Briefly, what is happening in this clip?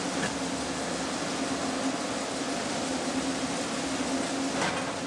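Grain-handling machinery running with a steady drone and hum as a gravity wagon unloads shelled corn into the receiving pit.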